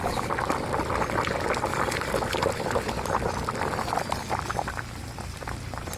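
Chicken curry boiling hard in a wide metal kadai over a wood fire: a steady, rapid bubbling with many small pops. The curry is at a full boil after water has been added to the browned meat.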